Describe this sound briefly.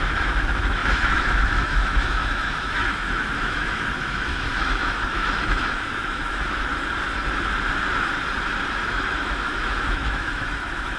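Airflow buffeting the camera's microphone in paraglider flight: a steady rumbling rush with a constant, slightly wavering tone running through it.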